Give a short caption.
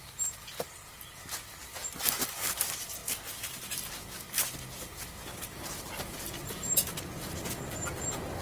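Scattered clicks and knocks of someone moving about on a leafy forest floor.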